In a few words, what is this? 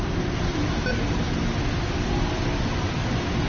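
touchscreen beep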